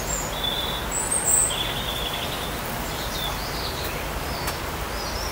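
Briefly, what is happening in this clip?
Outdoor background noise, a steady low hiss, with faint short bird chirps scattered throughout.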